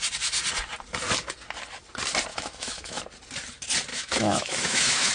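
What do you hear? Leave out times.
Crinkled paper sheet crackling and rustling in irregular bursts as hands press and rub it onto a paint-covered plate and peel it off.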